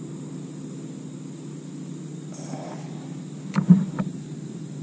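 Steady low rumble, with a few sharp knocks and taps about four seconds in and one more near the end, from handling a bass on a plastic measuring board on a kayak.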